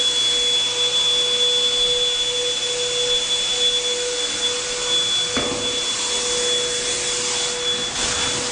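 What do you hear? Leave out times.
Air blower running steadily to blow dust off a wall: a continuous rushing hiss with a constant motor whine.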